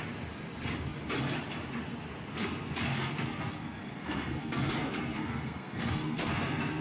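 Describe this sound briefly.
Gabion hexagonal wire-mesh production line running.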